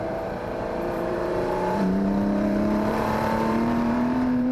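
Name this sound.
car engine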